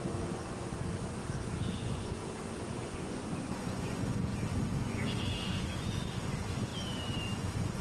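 Mallard ducklings peeping faintly a few times in short high calls, the last one sliding down in pitch, over a steady low outdoor rumble.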